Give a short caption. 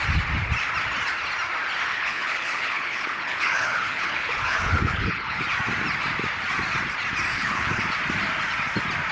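A large flock of rooks cawing all at once, a dense unbroken chorus of harsh calls, with a few short low thumps.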